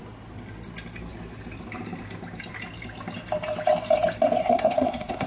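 Beer poured from an aluminium can into a glass, gurgling and splashing, getting louder over the last couple of seconds as the glass fills, with a steady note joining in near the end.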